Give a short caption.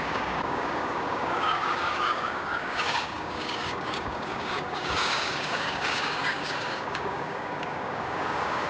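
Highway traffic noise: a steady rush of vehicles and road noise, with a few faint clicks and knocks.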